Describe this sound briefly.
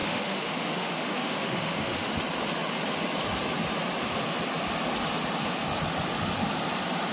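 Rocky mountain stream tumbling over boulders and small waterfalls: a steady, even rush of water.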